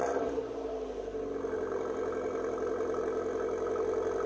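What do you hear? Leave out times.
Abarth 500's turbocharged 1.4 four-cylinder idling through a Niba Racing 200-cell sports catalytic converter and Inoxcar FICQ-03 rear silencer, a loud but deep exhaust note.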